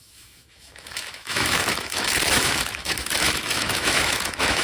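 Clear plastic garment bag around a knit sweater crinkling as it is handled and lifted, starting about one and a half seconds in and loudest near the middle.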